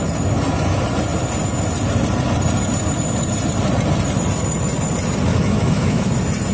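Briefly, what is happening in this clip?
Tracked rice combine harvester's diesel engine running steadily, loud and close.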